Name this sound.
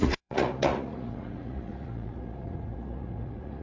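ice cream scoop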